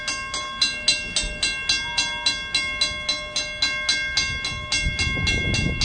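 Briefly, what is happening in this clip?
WCH mechanical crossing-signal bell ringing steadily, struck at an even rhythm with a ringing metallic tone.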